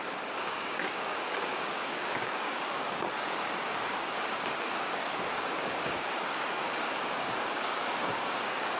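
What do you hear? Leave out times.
Steady rush of a river running over rocks in a gorge.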